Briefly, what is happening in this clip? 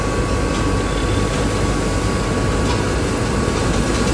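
Steady machine noise in an investment-casting shell-building shop, where wax-pattern clusters of bucket teeth are dipped in slurry and sand-coated.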